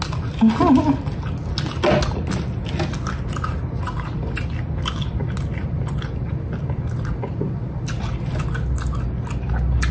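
Close-up chewing and crunching of a fried egg roll, with many small wet mouth clicks and a sharper click about two seconds in.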